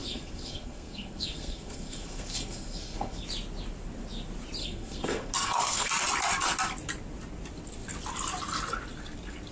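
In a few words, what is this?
birds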